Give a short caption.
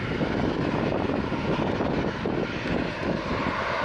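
Dash 8-400 (Q400) turboprop landing, its two Pratt & Whitney PW150A engines and six-blade propellers droning with a fluttering rumble.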